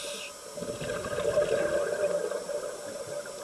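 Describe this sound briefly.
Scuba diver breathing underwater through a regulator.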